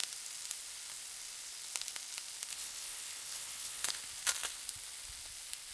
Sound effects > Objects / House appliances
Sizzling food 01
Cooking, Food, Household, Kitchen